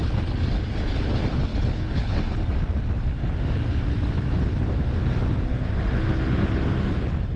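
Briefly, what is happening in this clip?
Vittorazi Moster 185 single-cylinder two-stroke paramotor engine and propeller running steadily in a ground test. Its propeller is mounted on a quick-release hub, and the engine runs with no change noticed.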